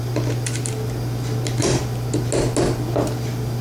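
Needle-nose pliers clicking against the grinder's housing and motor parts while prying at a stuck carbon brush: several sharp clicks, mostly in the second half, over a low steady hum.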